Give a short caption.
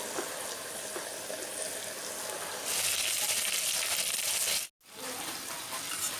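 Chicken legs and tomato pieces sizzling in oil in a frying pan.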